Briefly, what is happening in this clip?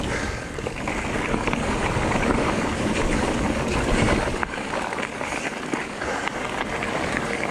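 Electric mountain bike (Giant Trance E+3) riding over a trail: tyres rolling and rattling over rough ground, with wind buffeting the microphone and a few sharp knocks from the bike over bumps.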